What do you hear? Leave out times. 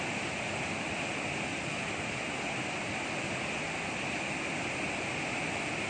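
Fast, muddy river water rushing through rapids in a rocky channel: a steady rushing noise.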